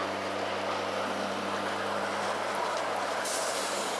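Ride-on miniature railway train running close by: a steady rush of running and wheel noise, with a short burst of hiss about three and a half seconds in.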